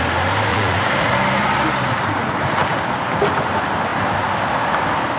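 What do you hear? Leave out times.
City street traffic noise, a steady dense wash of vehicle sound, as an ambulance drives off.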